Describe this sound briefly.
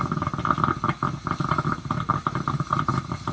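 A 1950 electric metal coffee percolator perking: a continuous, rapid, irregular gurgle and bubble as the water is forced up through the coffee basket.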